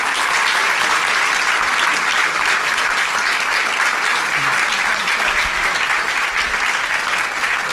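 A large audience applauding, many hands clapping together at a steady level.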